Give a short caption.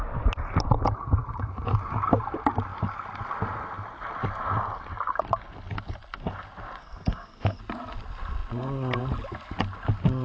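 Water splashing and sloshing around a kayak.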